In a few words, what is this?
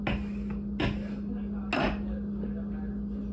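rolling pin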